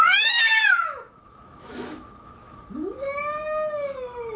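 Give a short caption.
Cat yowling: two loud, wavering yowls.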